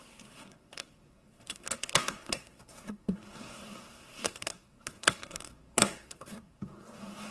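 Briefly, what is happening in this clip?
Kinetic sand crunching as it is cut with a plastic knife. It starts with softer, scattered crackles.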